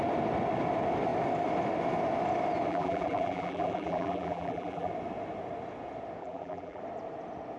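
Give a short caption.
REM Alstom Metropolis electric light-metro train passing by.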